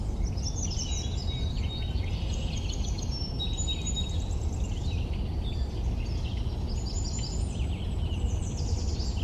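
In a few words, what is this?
birds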